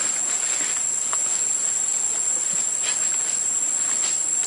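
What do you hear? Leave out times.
Insects buzzing steadily in one high, even tone, with faint scattered clicks.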